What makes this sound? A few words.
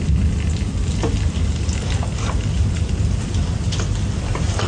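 clicks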